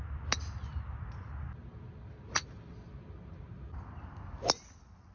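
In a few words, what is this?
golf club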